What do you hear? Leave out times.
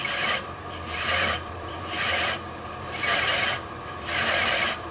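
Hand thread-chasing tool taking light passes on a spinning wooden threaded insert on a wood lathe.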